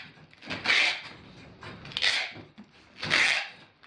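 Plastic packing bags crinkling and rustling in hand as dried wood ear fungus is bagged for shipping, in four separate bursts about a second apart.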